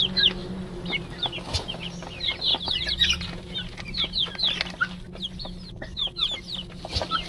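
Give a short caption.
A cage full of young native chicken chicks peeping, with many short, high, falling calls overlapping throughout.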